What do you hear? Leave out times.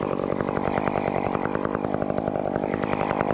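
Chainsaw running steadily at high revs, as when cutting through wood.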